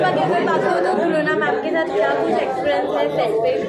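Many people talking at once: a steady babble of overlapping voices in a large, echoing hall.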